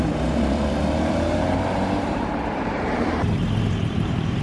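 Porsche 992 GT3's naturally aspirated flat-six pulling away, its pitch rising as it accelerates. About three seconds in, a second engine takes over abruptly: a Porsche 718 Cayman GT4's flat-six running at low revs as it rolls out.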